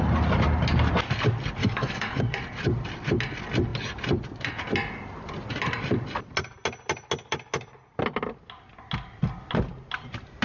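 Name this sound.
wrench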